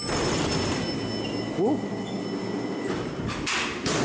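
Power-operated freight elevator doors and gate running right after a button is pressed: a loud, steady mechanical noise with rattling that starts suddenly and carries a few thin high tones.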